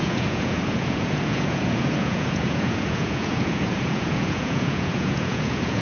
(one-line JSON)
{"title": "bush crickets at the seashore, Estonia", "date": "2010-07-22 22:36:00", "description": "bush crickets by the sea shore (for Veljo)", "latitude": "57.95", "longitude": "24.39", "altitude": "1", "timezone": "Europe/Tallinn"}